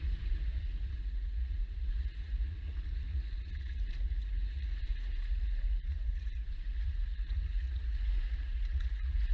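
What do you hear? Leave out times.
Shallow lagoon water lapping and washing over sand right at the microphone: a steady low rumble under a continuous hissing wash, with no breaks.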